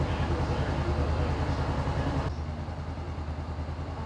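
Honda CB500X's parallel-twin engine idling steadily on its first run after an oil and filter change, while it is checked for leaks. The sound drops abruptly in level about two and a half seconds in, then the idle carries on.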